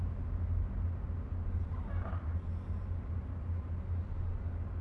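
Steady low hum over a soft, even hiss of background noise, with a faint brief sound about two seconds in.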